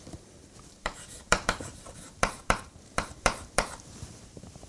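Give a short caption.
Chalk writing on a blackboard: a quick, irregular string of sharp taps as characters are written.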